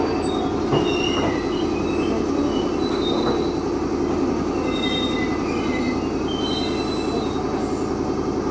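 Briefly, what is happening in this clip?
Iyo Railway 610 series electric train braking to a stop at a station, heard from inside the car: steady running noise and hum with short high-pitched squeals as it brakes.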